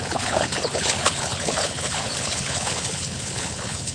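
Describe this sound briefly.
Water splashing and streaming off a fishing net full of weeds as it is hauled out of shallow pond water, with splashes of wading feet.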